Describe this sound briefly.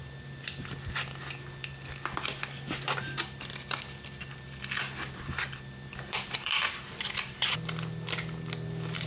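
Sticky Tuck Tape crackling and crinkling as it is pulled, pressed and smoothed onto 3D-printed plastic mold parts, with light clicks of the plastic pieces being handled. A faint steady low hum sits underneath.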